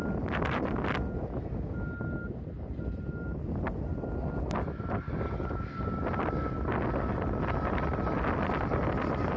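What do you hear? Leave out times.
Heavy wind buffeting the microphone over the steady drone of a small propeller airplane flying past.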